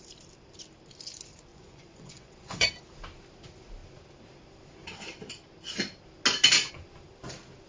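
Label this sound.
spoon and dish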